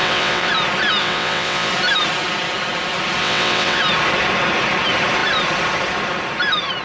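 Seagulls crying in short falling calls, often in pairs, over a steady wash of surf, the whole fading away near the end.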